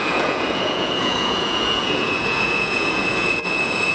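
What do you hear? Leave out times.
R160 subway train pulling into the station: steady loud rumble and clatter of wheels on rail.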